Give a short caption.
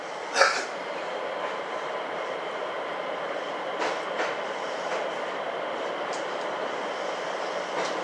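JR West 227 series electric train car moving off from a station, heard inside the carriage.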